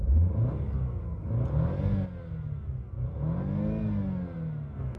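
A BMW petrol car engine revved in park, the revs rising and falling twice about two seconds apart, the second rev going higher (to around 5,500 rpm), over a steady idle rumble.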